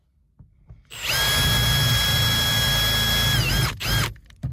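Cordless drill running at a steady whine for about two and a half seconds as its bit bores through a carpet-covered car trim panel, then winding down and stopping; after a brief blip it starts again near the end.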